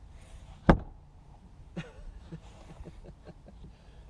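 A sharp, loud knock about a second in, a lighter knock about a second later, then small scattered clicks: hard plastic or lids being handled while tackle is rummaged through on a boat deck.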